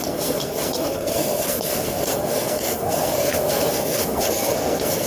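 High-power propane wok burner running steadily under a carbon steel wok, with a metal ladle scraping and clicking against the wok as noodles are stir-fried and tossed.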